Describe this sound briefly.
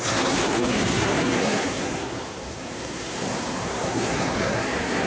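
Small sea waves breaking and washing up over a pebble shore.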